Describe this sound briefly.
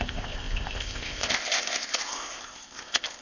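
Water moving around a fishing boat.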